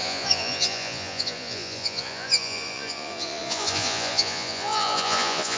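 Badminton rally in a large hall: a string of sharp racket strikes on the shuttlecock and short shoe squeaks on the court floor, with voices in the background that grow louder near the end.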